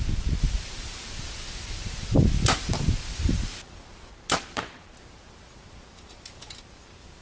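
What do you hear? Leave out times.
A compound bow being shot.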